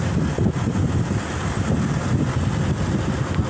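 Wind rushing and buffeting over the microphone held at the open window of a moving car, over the car's road noise.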